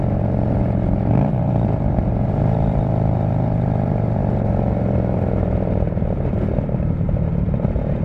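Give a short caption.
Harley-Davidson V-twin motorcycle engine running under way, heard from the rider's seat with wind rumble on the microphone.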